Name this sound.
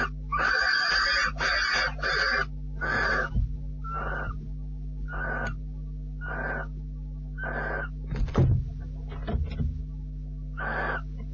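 barn owl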